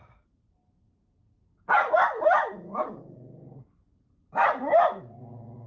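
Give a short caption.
Miniature poodle barking in three bouts of several quick, sharp barks, each bout trailing off into a low growl.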